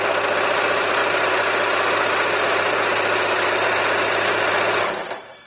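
Usha Janome Allure electric sewing machine running steadily at speed, sewing the 'E' heartbeat decorative stitch, then stopping shortly before the end.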